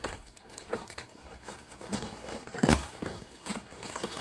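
Black plastic mailer bag crinkling and tearing as a kitchen knife slices it open, a run of irregular rustles and crackles that grows louder about three seconds in and again near the end.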